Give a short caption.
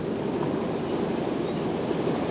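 Small waves washing over a pebble beach in shallow water, a steady rush of surf with no breaks.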